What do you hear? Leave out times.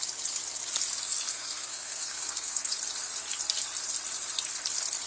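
Brastemp Ative 11 kg top-load washing machine filling with its lid open: water gushing steadily from the fill outlets around the tub rim and splashing down into the drum.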